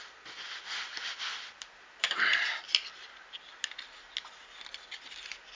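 Close handling noise: rustling and small sharp clicks as a hat is put on and a pair of sunglasses is handled, with one louder brief swish about two seconds in.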